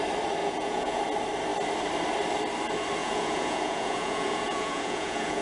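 Handheld gas torch burning steadily with a loud, even hiss, its flame held on a copper fitting to heat it for brazing.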